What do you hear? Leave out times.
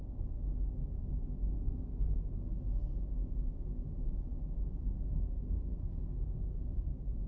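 Car driving, heard from inside the cabin: a steady rumble of road and engine noise.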